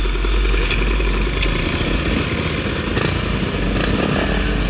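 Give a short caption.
Yamaha YZ250 two-stroke dirt bike engine running at low speed.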